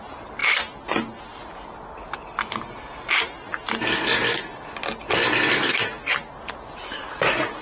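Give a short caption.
Irregular sharp clicks and knocks of a cordless drill and a wooden disc being handled on a wooden workbench.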